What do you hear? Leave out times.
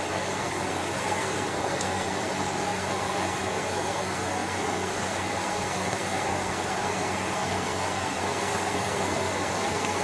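Rotary snow blower running steadily as it throws snow into a dump truck: an even engine drone mixed with the rushing hiss of snow streaming from the chute.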